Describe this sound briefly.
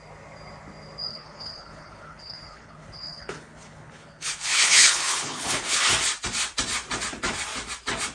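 Hands rubbing, pressing and patting bread dough on a floured wooden board, with plastic sheeting rustling and swishing as it is pulled over rows of dough.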